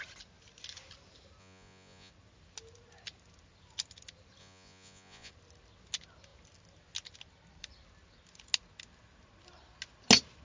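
A small razor blade scoring the plastic jacket of a thin coaxial cable: a series of sharp, irregular clicks as the blade bites and cuts, with one much louder click near the end.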